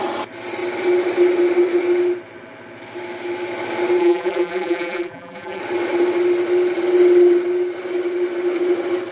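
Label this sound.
wood lathe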